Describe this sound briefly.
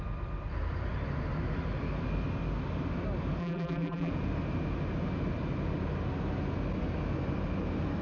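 Wirtgen WR 2400 road recycler's twin-turbo 430 hp diesel engine running as the machine drives off.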